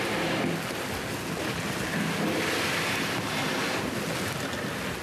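Steady rushing outdoor noise, with no distinct events.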